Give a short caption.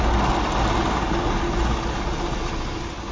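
Royal Enfield motorcycle engine running under the rider's action camera, with wind and road noise. It grows gradually quieter as the bike slows.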